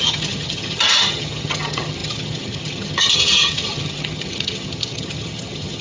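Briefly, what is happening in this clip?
Egg and winged-bean omelette patties sizzling steadily in hot oil in a frying pan.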